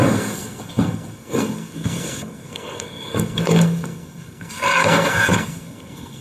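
Hard plastic and circuit-board parts being handled and set down on a workbench: a series of sharp knocks and clacks, the loudest about three and a half and five seconds in.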